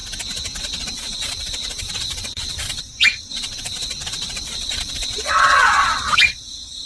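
Rapid, steady insect-like chirring, like crickets, which stops about six and a half seconds in. Short rising chirps come at about three seconds and again near six seconds, and a squealing cry is heard just before the chirring stops.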